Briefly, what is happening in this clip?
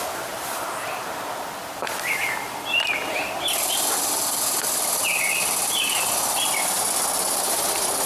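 Outdoor ambience.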